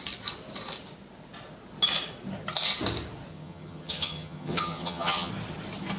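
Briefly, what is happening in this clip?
A steel spoon scraping and clinking against a plate and glasses, with crushed ice rattling as it is spooned into two glasses: many short, irregular clinks and scrapes.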